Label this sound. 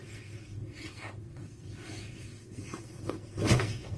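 paper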